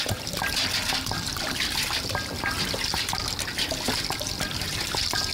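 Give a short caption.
Water dripping and trickling into a metal washtub: faint, irregular plinking drops over a soft trickle.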